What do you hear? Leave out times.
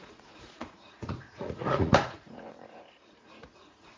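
Handling noises as a vinyl-wrapped truck armrest is shifted about and set down on a wooden table.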